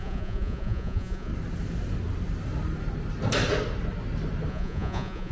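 Steady low room hum, with a short scraping rustle about three and a half seconds in, a fainter one a little later, and a sharp knock like a cupboard or door just before the end.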